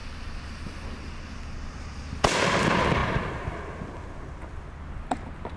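A 50 mm firework mine (Feuertopf) fires with a sudden loud launch about two seconds in, followed by a rushing hiss of sparks that fades over about a second. Two faint sharp pops follow a couple of seconds later.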